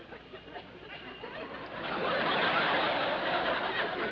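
Studio audience laughing, a crowd laugh that swells about two seconds in and eases off near the end.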